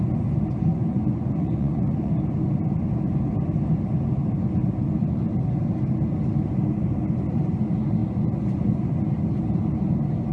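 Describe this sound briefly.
Airliner cabin noise in cruise flight: a steady, even low rumble of jet engines and rushing airflow heard from inside the cabin.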